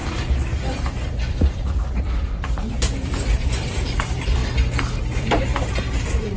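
Store ambience: a steady low hum with scattered small clicks and taps.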